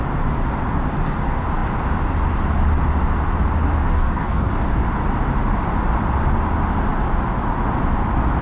Lyeninski Rayon, Minsk, Belarus - under the bridge
7 August 2016, ~16:00